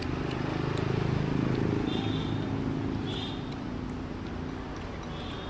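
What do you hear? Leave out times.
Road traffic going by.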